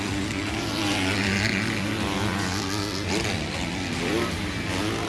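Motocross bikes racing on a dirt track, their engines revving up and down as they ride past.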